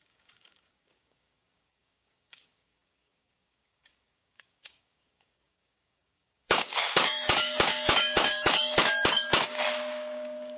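Glock 48 9mm pistol fired in a fast string of about a dozen shots over three seconds, after a few faint handling clicks. A metallic ringing carries on steadily after the last shot.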